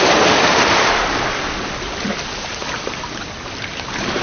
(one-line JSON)
{"title": "Jizanmilek, Koto island - Sound of the waves", "date": "2014-10-29 13:31:00", "description": "Sound of the waves\nZoom H6 +Rode NT4", "latitude": "22.06", "longitude": "121.57", "altitude": "9", "timezone": "Asia/Taipei"}